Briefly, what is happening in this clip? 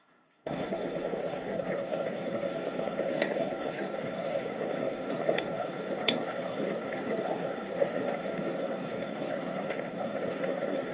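Air bubbling steadily through etching solution in a glass jar, fed through a tube, with a few small sharp clicks.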